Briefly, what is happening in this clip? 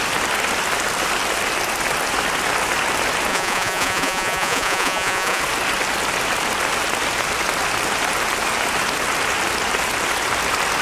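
Concert audience applauding steadily: dense, even clapping with no breaks.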